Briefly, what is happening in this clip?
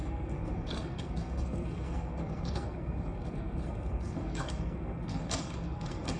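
Scattered light clicks and taps of screws being fitted through an aftermarket front splitter into the underside of the front bumper.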